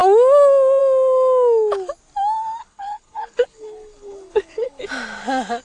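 A young woman's voice howling in imitation of a singing animal: one long note that slides down at its end, followed by a string of short high yips and hoots, with laughter near the end.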